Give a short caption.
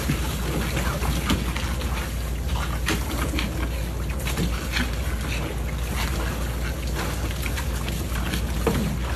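Water splashing in a plastic kiddie pool as a dog snaps at and leaps through a fountain's jet, in irregular splashes with a few louder ones. Under it, the fountain spray runs steadily and wind rumbles on the microphone.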